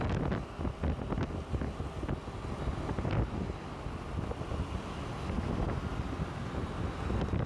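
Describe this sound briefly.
Wind buffeting the microphone while riding at speed along a busy highway, gusty with frequent thumps, over road noise from the ride and the cars in the next lanes.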